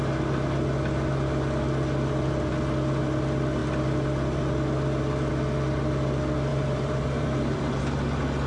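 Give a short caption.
Skid steer engine running steadily, heard from inside the cab, as the machine pushes manure down a concrete barn alley.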